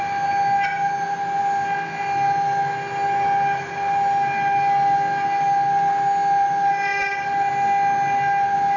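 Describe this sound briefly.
Spindle of a small 5-axis CNC milling machine whining at one steady high pitch as a fine 1 mm engraving bit carves a wooden pipe bowl in the finishing pass.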